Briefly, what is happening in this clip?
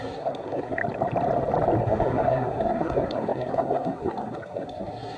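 Scuba breathing heard underwater.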